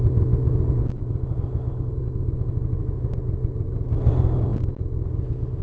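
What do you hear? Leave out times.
Snowmobile engine running at speed under heavy wind rumble on the microphone, with a few brief louder surges.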